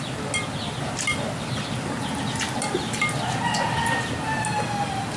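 A rooster crowing once in the background, one long call with a slight fall in pitch in the second half. Before it, a spoon clinks a few times against a glass serving bowl.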